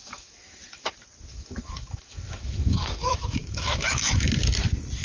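A pair of oxen pulling a wooden plough through dry hillside soil, with the movement noise of the team rising from about halfway through. Short pitched calls, animal or human, come twice in the second half.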